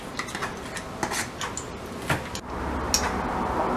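Ghee melting in a heating frying pan: faint scattered crackles and ticks. A faint low steady hum comes in about three seconds in.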